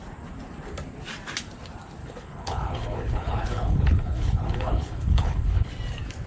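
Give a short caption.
A knife slicing a barracuda fillet away along the backbone on a wooden board, with faint scraping and clicks.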